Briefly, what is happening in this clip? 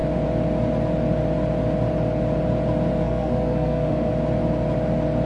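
Steady hum of a running Tektronix 4054A computer, with a constant mid-pitched tone over an even background whir.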